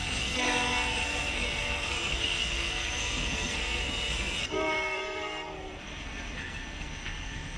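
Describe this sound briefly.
Freight train's diesel locomotive horn sounding as the train passes.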